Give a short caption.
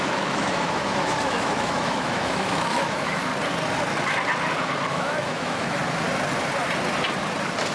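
Racing kart engines running on the circuit: a steady high-pitched drone that wavers up and down as the karts lap.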